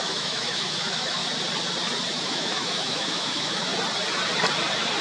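Steady outdoor background hiss with a constant high droning band and no distinct calls, with a faint click about four and a half seconds in.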